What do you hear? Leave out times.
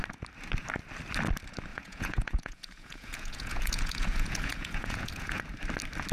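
Mountain bike descending a rough trail, recorded on the bike: many sharp clicks, knocks and rattles from the frame, chain and tyres over roots and rocks, over a noisy rush of tyres on dirt.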